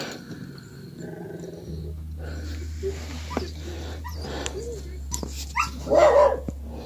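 A dog barking, loudest twice near the end.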